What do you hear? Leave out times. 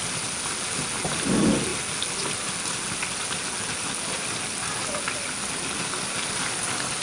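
Gram-flour-battered bread pakoras deep-frying in hot oil: a steady sizzling hiss with a few light clicks of tongs against the pan.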